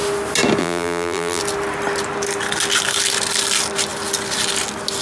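A single sharp knock about half a second in, then irregular crinkling and crunching as gloved hands work food into aluminium pots.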